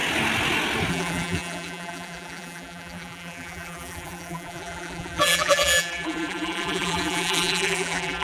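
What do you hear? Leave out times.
Trucks and cars passing on a highway, each pass rising and fading away, the heavier trucks with a deep diesel rumble.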